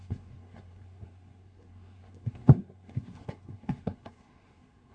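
Baby vervet monkeys scampering over a plastic storage box lid: a scatter of light taps and knocks from their hands and feet, thickest and loudest around the middle.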